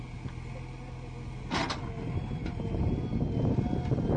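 JCB 3DX backhoe loader's diesel engine running while the backhoe arm digs, with a sharp knock about two seconds in. The engine then grows louder and rougher as the arm works under load.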